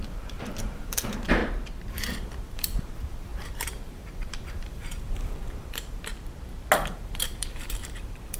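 Light metallic clicks and taps as a tube-flaring tool is handled and set on a 1/4-inch hydraulic line, pushed through its fitting to the stop. The clicks come irregularly, with a louder knock about six and a half seconds in.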